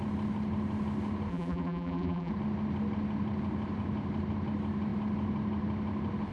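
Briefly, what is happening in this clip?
Cummins ISL9 diesel engine of a NABI 40-foot transit bus running at a steady pitch, heard from on board, with a constant low hum.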